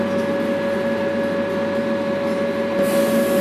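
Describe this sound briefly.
Steady hum of a small electric motor.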